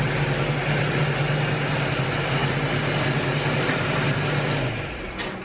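An overhead garage door opener running as the door travels: a steady mechanical hum with rumble that starts suddenly, dies away about four and a half seconds in, and is followed by a faint click.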